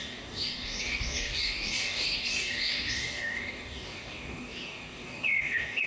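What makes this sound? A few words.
bird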